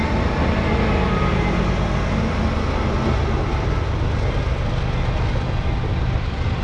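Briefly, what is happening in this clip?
Freight train of covered hopper cars rolling past close by, a steady heavy rumble with wheels clacking over the rail joints.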